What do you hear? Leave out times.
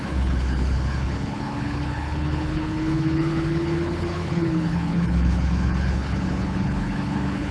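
VDL SB200 Wright Commander bus's rear-mounted diesel engine heard from inside the cabin.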